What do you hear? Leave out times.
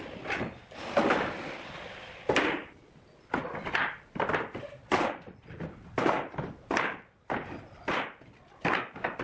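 Hardwood offcuts knocking and clattering against one another as they are picked through and dropped into a wooden crate.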